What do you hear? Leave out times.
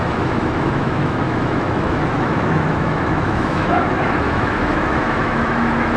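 Car ferry's engines running under power, a steady drone with a low hum that comes and goes, over the rush of the propellers churning the water.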